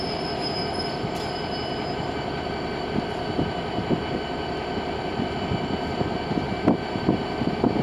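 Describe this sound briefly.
CSX diesel freight locomotives and their cars rolling slowly past on curved track, with steady wheel squeal.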